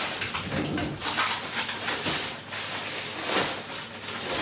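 Plastic shopping bags rustling and groceries being handled while they are put away, with irregular crinkles and light knocks.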